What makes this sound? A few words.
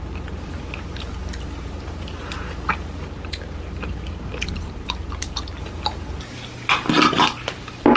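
coffee grinder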